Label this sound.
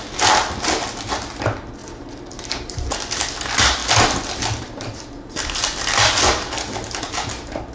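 foil wrapper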